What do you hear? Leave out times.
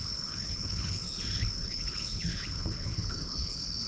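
Insects shrilling in one steady high-pitched drone, with faint short chirps repeating over it.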